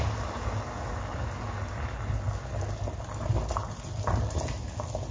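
Pot of water with carrot pieces at a rolling boil, a steady bubbling rumble with a few brief clicks.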